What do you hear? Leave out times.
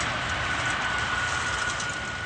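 The jet engines of an Airbus A320-214, CFM56 turbofans, roar as the airliner rolls out after touchdown.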